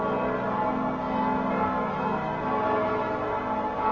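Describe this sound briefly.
Church bells ringing together in a continuous peal, several bells overlapping with no pause.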